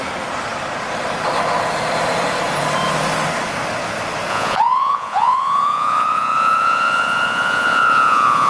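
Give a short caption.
Fire engine's diesel engine running and pulling away.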